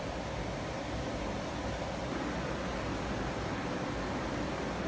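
Window-mounted evaporative (swamp) cooler running with a steady fan rush, just switched on through a smart plug.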